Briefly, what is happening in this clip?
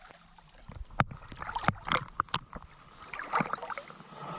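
River water sloshing and gurgling against a camera at the water line.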